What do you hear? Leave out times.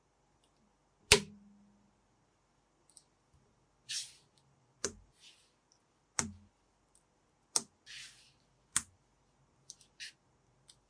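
Lego-compatible plastic bricks and minifigure parts clicking and snapping together as they are pressed into place by hand: irregular sharp clicks, with a few short rustling scrapes of plastic between them.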